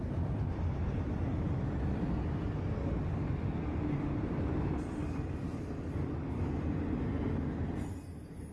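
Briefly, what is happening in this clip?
Autorack freight cars rolling past close by: the steady rumble and rattle of steel wheels on rails.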